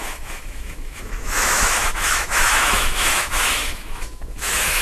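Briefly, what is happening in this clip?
Paper towel wiped in repeated strokes across a rusty steel computer-case panel wet with CLR rust remover, a scratchy hiss that comes and goes with each stroke and short pauses between.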